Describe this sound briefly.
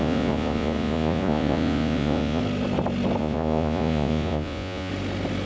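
Motorcycle engine running under way, its pitch stepping and gliding up and down with throttle and gear changes, with wind rushing over the microphone.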